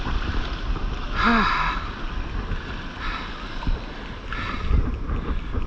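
Wind buffeting the microphone over shallow surf washing across wet sand, with a short falling tone about one and a half seconds in.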